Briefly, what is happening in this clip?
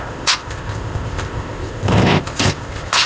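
Work noise from assembling a steel garage door: a run of sharp, irregular knocks and clanks as the door sections and hinges are handled and fastened.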